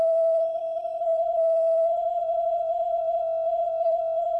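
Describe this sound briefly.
Steady high-pitched whine of a jeweller's rotary handpiece spinning a small wheel against a gold ring.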